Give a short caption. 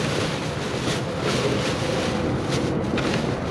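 Plastic trash bags rustling and crinkling as gloved hands pull open and dig through a clear bag of flattened cardboard, with many small crackles and scrapes.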